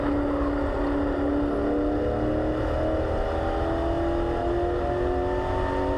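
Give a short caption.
Race car engine heard from inside the cockpit, running hard at speed on an oval.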